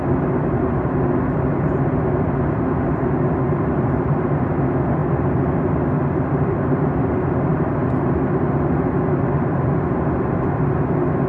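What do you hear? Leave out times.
Steady in-flight noise inside a Boeing 737 MAX 8 in descent: the even drone of its CFM LEAP-1B turbofan engines mixed with the rush of air past the fuselage.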